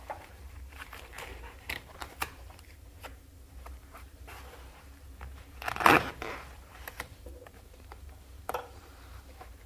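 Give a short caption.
Tape being pulled off the roll and wrapped around foam pipe insulation.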